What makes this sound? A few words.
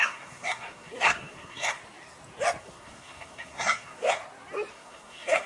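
dog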